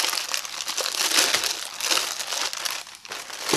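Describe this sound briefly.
Thin clear plastic packaging bag crinkling as hands handle it and pull it open around a stack of towels.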